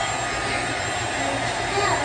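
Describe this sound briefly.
Handheld heat gun blowing, drying freshly applied flexible modeling paste on paper: a steady rush of hot air with a thin fan whine.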